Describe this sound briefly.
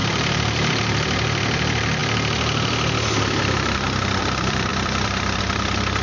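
Tractor-driven paddy thresher running: the Mahindra 275 DI tractor's diesel engine runs at a steady speed, with the threshing drum spinning and straw blowing out of the chute.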